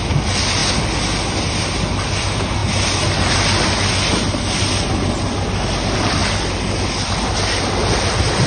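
Wind buffeting the microphone over water rushing along the hull of a moving boat, a steady noise with a low hum beneath it.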